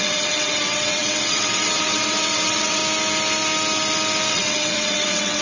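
Electric mixer grinder's motor running steadily, dry-grinding roasted oats and sugar into powder, heard as an even hum. Near the end it is switched off and the hum starts to fall in pitch as the motor spins down.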